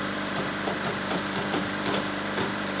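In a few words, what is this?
hammer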